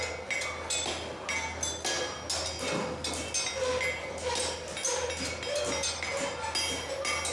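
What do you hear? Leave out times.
Blacksmith's hammer striking iron on an anvil while horseshoes are forged.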